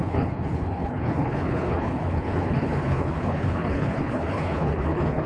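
Keisei 3000 series electric train running, heard from on board: a steady rumble of wheels and running gear. A faint rising motor whine fades out about a second in.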